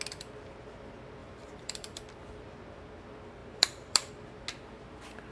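Light metal clicks and taps of a socket and torque wrench being fitted onto intake manifold bolts, scattered and faint, with two sharper clicks about a third of a second apart a little past the middle.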